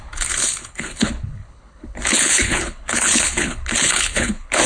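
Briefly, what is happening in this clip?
Slime being kneaded and pressed by hand, squelching and crackling.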